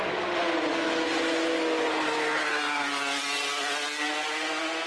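Racing motorcycle engine at high revs, passing at speed, its pitch dipping and rising as it goes by.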